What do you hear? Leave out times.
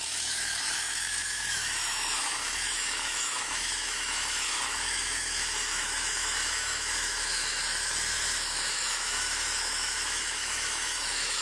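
Electric rotary polisher, a grinder-style tool with a wool pad, running with a steady high whine whose pitch dips slightly now and then. It is buffing polishing compound over automotive clear coat to bring up the shine.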